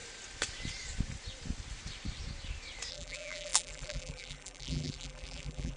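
Outdoor sound with uneven low rumbling bumps and a few sharp clicks, over which faint birds chirp a few times around the middle.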